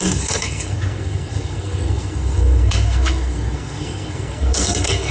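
Steel spoon clinking against a stainless steel bowl and a serving bowl while gulab jamuns are scooped out of sugar syrup: a few sharp clinks about half a second in, two more in the middle, and a quick cluster near the end.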